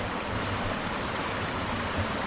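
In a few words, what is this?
stream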